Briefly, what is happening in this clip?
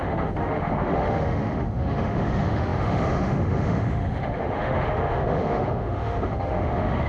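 Wind from a paraglider's flight rushing over the camera's microphone: a loud, steady rush that swells and eases.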